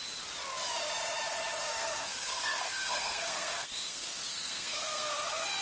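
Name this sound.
angle grinder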